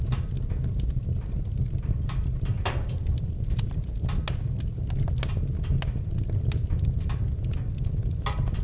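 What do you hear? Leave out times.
Wood fire crackling: irregular sharp snaps and pops over a steady low rumble.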